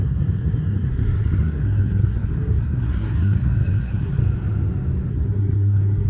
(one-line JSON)
{"title": "cologne, hahnenstrasse, kölnischer kunstverein, foyer", "date": "2008-06-04 12:03:00", "description": "soundmap: köln/ nrw\naufnahme von resonanzen einer klanginstallation von Mark Leckey im foyer des Kölnischen kunstvereins\nproject: social ambiences/ listen to the people - in & outdoor nearfield recordings", "latitude": "50.94", "longitude": "6.94", "altitude": "55", "timezone": "Europe/Berlin"}